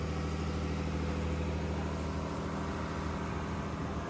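Fishing boat's engine running steadily under way, a low even drone, with the rush of the hull's wake and wind over it. The drone eases slightly near the end.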